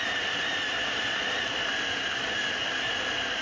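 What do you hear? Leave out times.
Suzuki GSR750's inline-four engine running at a steady cruise while the bike is ridden, mixed with a steady rush of wind.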